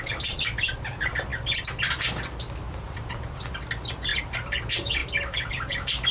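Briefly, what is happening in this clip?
Brown hare crunching dry seed mix, a rapid, irregular run of crisp crunches and crackles.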